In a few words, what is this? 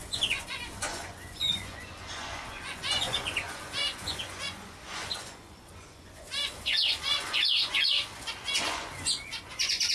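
bird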